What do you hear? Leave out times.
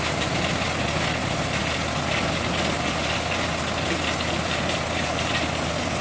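Ford tractor engine running steadily under load, driving a tractor-mounted corn sheller that is stripping kernels from the cobs, with the sheller's continuous threshing noise over the engine.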